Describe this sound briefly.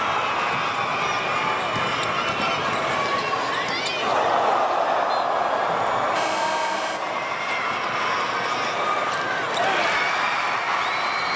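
Basketball game noise in an arena: crowd murmur and voices throughout, sneakers squeaking on the hardwood court and the ball bouncing.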